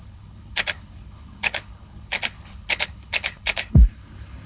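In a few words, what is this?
camera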